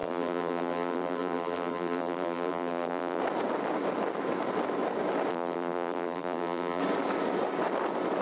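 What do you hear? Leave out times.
Motorboat engine running steadily at cruising speed, with a constant rush of wind and water.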